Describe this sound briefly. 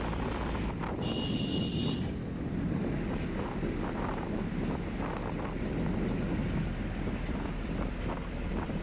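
Steady engine and road noise heard from inside a moving vehicle, with rushing air.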